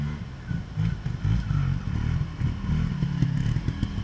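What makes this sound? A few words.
motorcycle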